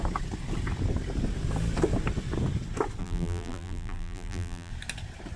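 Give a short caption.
Toyota Hilux pickup engine running at low revs as the truck crawls over loose rock, with stones clicking and knocking under the tyres. Wind rumbles on the microphone throughout.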